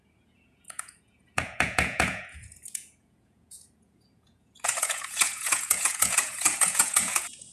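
Metal kitchen utensils, a spoon and a wire whisk, clinking against a plastic mixing bowl. There are a few clinks about one and a half seconds in. From about four and a half seconds in comes a quick, even run of clicks, about five a second, lasting some two and a half seconds.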